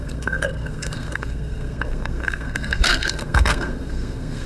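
Rustling and clicking handling noise on a chest-worn pen camera's microphone as the wearer moves, over a steady low hum, with two loud knocks about three seconds in, half a second apart.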